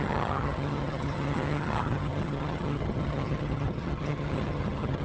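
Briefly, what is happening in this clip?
Motor scooter engine running steadily at cruising speed, with loud road and wind noise on the microphone.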